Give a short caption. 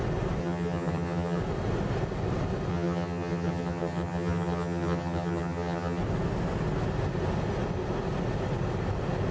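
Loud, steady drone of a helicopter in flight heard from inside its cabin, with engine, rotor and rushing air blended into one even noise.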